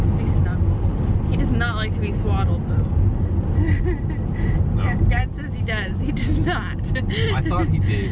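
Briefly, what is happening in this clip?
Steady low road and engine drone inside a moving minivan's cabin, under ongoing conversation.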